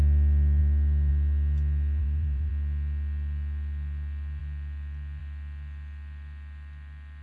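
The closing drone of a guitar-band rock track: one low held note with its overtones and a slow pulsing waver, fading steadily away.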